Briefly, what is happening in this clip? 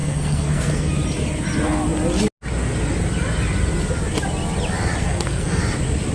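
Birds calling faintly: scattered short chirps and calls, some harsher, over a steady low outdoor noise.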